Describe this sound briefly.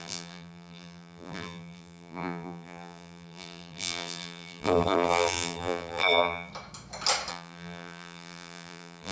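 Metal weight plates clinking and clanking as they are handled and loaded to raise the weight. A few light clinks.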